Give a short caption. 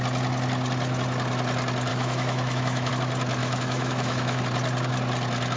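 Crawler bulldozer's engine running steadily with a loud, low hum as the machine drives over a car.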